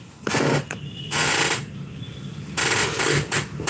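A handful of short rustling, scuffing noises close to the microphone, like a hand handling the phone or brushing clothing, coming at uneven intervals.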